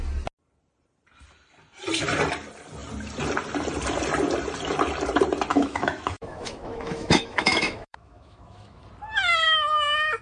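Toilet flushing, with water rushing into the bowl for about four seconds, followed by a few sharp knocks. Near the end a kitten gives one meow of about a second, falling slightly in pitch.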